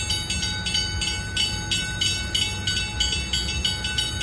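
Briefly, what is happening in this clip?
Bridge-gate warning bell at a raised bascule bridge, ringing in fast, steady strokes with a low rumble underneath.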